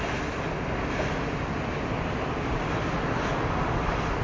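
Steady wind noise on the microphone with washing water and a low rumble underneath.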